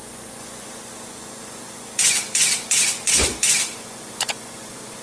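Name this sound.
clicks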